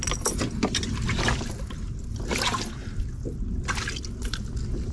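Scattered light clicks and small rattles of a metal cull clip being handled and fitted, over a steady low rumble.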